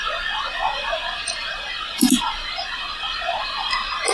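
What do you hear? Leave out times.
Computer mouse clicks in near silence.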